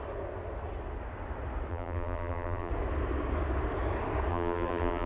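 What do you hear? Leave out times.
Jet engines of a Boeing 737-800, its CFM56-7B turbofans, running on final approach. A steady rushing sound with a deep low rumble, growing louder as the plane comes closer to land.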